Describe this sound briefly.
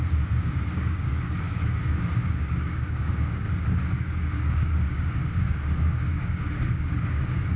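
Motorcycle riding steadily at road speed: constant wind rush over the camera microphone with the engine and tyre drone underneath.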